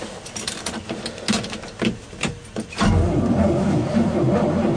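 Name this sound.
truck engine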